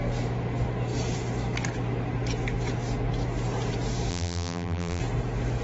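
Playing cards being dealt face up one by one onto a cloth close-up mat: a few faint soft taps and slides over a steady low hum.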